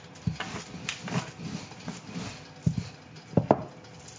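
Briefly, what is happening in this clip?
Wooden rolling pin rolling roti dough out on a marble countertop: an irregular run of light clicks and knocks as the pin rolls, is set down and picked up, and the dough is lifted and turned.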